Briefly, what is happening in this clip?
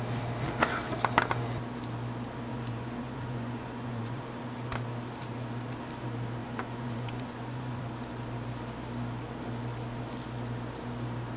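Knife cutting down through a peeled orange onto a plastic cutting board.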